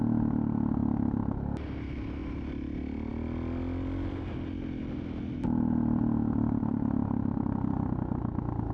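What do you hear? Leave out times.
Suzuki DR-Z400SM's single-cylinder four-stroke engine through a full FMF Powercore 4 exhaust, riding along with the revs rising and falling through gear changes.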